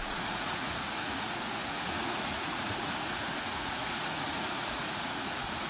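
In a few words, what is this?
river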